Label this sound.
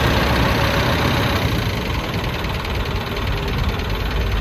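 truck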